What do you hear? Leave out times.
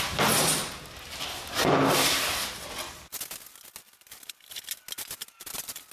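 Thin plastic vapor-barrier film being peeled off a Styrofoam rigid-foam insulation board.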